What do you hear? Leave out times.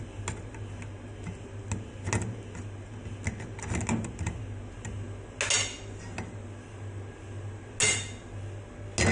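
A metal spoon scraping and pressing wet vegetable pulp in a stainless steel mesh strainer set in a ceramic mug, with scattered clinks of metal on metal and ceramic.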